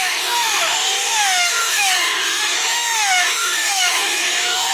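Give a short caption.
Several F2C team-race control-line model aircraft flying laps together, their small high-revving diesel engines giving a shrill whine. The pitch of each rises and falls over and over as the models circle the pilots.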